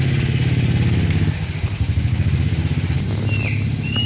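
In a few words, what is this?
motorcycle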